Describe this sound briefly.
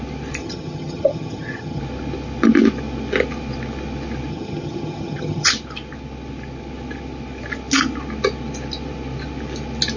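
Close-miked chewing of green grapes, with many sharp, wet mouth clicks and snaps scattered irregularly.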